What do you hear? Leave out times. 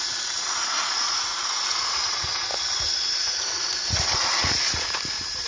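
Scale RC rock crawler's electric motor and geared drivetrain whining steadily at crawling speed, with a few knocks as the tyres and chassis clamber over rock.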